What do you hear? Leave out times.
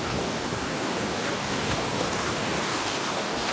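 Ocean surf: waves breaking offshore and foam washing up over the wet sand in the shallows, a continuous rushing hiss that swells and eases as the waves come in.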